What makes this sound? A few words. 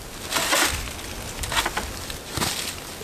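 leaf litter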